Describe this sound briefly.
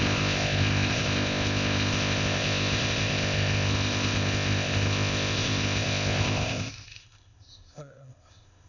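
The small engine of a power pest-control sprayer running steadily.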